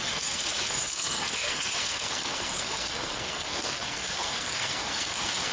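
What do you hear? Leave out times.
Small woodland creek trickling steadily, with scattered short rustles and crackles in dry fallen leaves.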